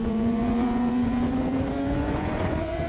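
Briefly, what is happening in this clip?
Kawasaki sport bike's engine running under the rider, heard from a camera on the bike. Its pitch climbs and falls repeatedly as the throttle is opened and eased through the bends.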